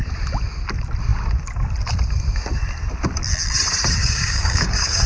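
Wind buffeting the microphone over choppy water lapping around a kayak, with scattered faint clicks. A brighter hiss comes in about three seconds in.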